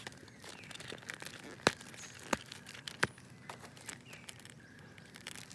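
Plastic toy trucks and their clear plastic packet being handled, with a few sharp plastic clicks, three loud ones about one and a half, two and a half and three seconds in. Birds chirp faintly in the background.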